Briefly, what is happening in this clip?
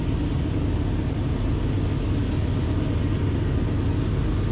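Diesel locomotives of an approaching CSX freight train: a steady low engine rumble that grows gradually louder as the train nears.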